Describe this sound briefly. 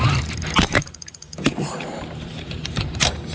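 Scattered knocks and clatter of handling in a small fishing boat.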